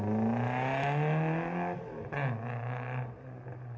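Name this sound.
engine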